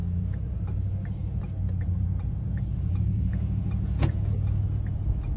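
A car running with a steady low rumble, with a light regular ticking of two or three ticks a second. Two sharp clicks stand out, one just after the start and one about four seconds in.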